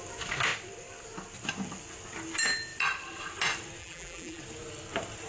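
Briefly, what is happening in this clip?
Batter-coated bread slices sizzling faintly as they shallow-fry in oil in a nonstick pan.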